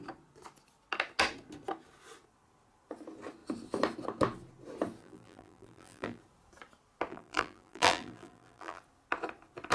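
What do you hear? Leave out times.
Wooden marble-run track pieces and plastic building blocks being handled and fitted together: a string of light wooden clicks and knocks, with a few short stretches of rubbing and sliding.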